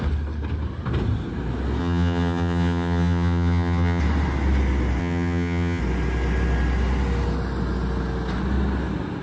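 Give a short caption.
Autocar ACX garbage truck with a Heil front-loader body and Curotto-Can arm: a few metallic clanks as the cart arm comes down.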